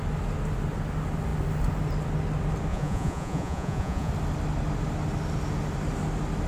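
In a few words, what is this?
ship engine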